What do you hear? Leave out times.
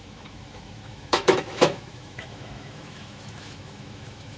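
Kitchenware being handled: a few sharp clinks and knocks of dishes or utensils.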